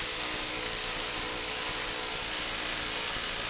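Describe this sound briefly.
Two cordless impact tools, a Makita DTD172 impact driver and a Milwaukee M18 FIW2F12 impact wrench, hammering together as they drive 10 × 220 mm hex-head screws into a timber block.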